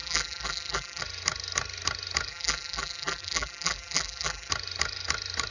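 Even, rapid ticking, about three ticks a second, over a steady low hum.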